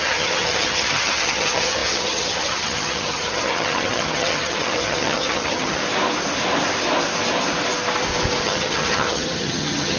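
Pet grooming blower dryer running: a loud, steady rush of air with a constant motor tone underneath.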